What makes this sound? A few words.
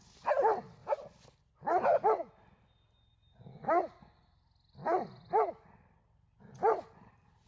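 dog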